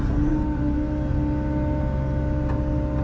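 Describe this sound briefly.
Bobcat E165 compact excavator's diesel engine and hydraulics running steadily under load as the boom and bucket dig, with a steady whine over the engine drone, heard from inside the closed cab.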